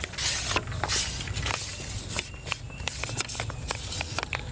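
Several hissy rustling swishes in the first second and a half, then a quick, irregular run of sharp clicks and crackles.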